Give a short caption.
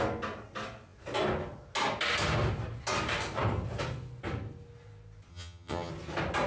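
Loose sheet-metal front wing being handled and offered up against a bare car bodyshell: a run of irregular clanks, rattles and scraping knocks as the panel flexes and bumps the metal.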